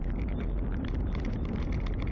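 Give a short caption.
Riding noise from a moving bike: steady wind and road rumble with frequent rattling clicks.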